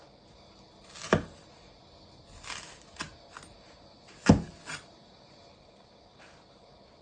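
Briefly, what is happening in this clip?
Knife slicing an onion on a wooden cutting board.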